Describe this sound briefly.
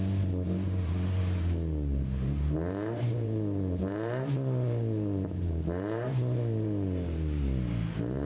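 A third-generation Toyota Vios's exhaust through a Spoon-style silent muffler, with the stock manifold and catalytic converter kept, heard at the tailpipe.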